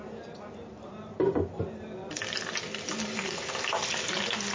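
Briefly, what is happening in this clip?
Hot oil sizzling quietly in a frying pan.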